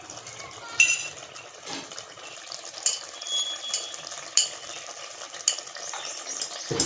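A metal spoon stirring and scraping through masala paste and tomato halves frying in oil in a pan, with a low sizzle under it and a few sharp clicks of the spoon against the pan.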